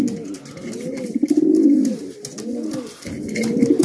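Racing pigeons cooing in their loft: repeated low, rolling coos from several birds overlapping, easing off briefly in the middle and swelling again near the end.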